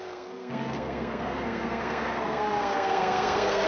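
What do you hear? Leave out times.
Race car engines running at speed on the circuit.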